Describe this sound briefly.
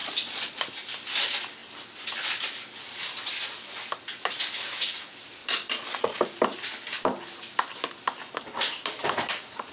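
A utensil stirring pancake batter in a glass bowl: irregular scraping swishes and sharp clinks against the glass.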